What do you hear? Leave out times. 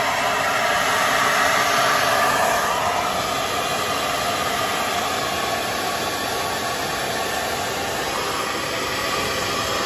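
Handheld hair dryer running steadily on full blast, held close to a wax-soaked jacket to melt the wax into the fabric.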